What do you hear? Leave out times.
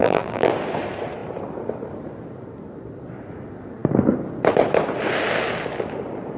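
Fireworks going off.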